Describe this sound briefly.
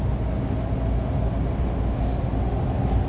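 Bombardier T1 subway train heard from inside the car while running between stations, with a steady loud rumble of wheels on rail. A whine from the traction motors rises slowly in pitch as the train picks up speed.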